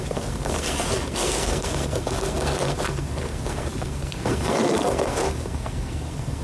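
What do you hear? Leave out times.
Gloved hands handling a sneaker: soft rustling and rubbing of gloves against the shoe's fabric and rubber, with small clicks and three louder bursts of rustling.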